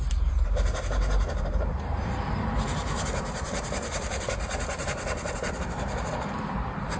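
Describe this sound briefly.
Felt-tip pen scratching on notebook paper in short, repeated strokes as squares of a pattern are coloured in.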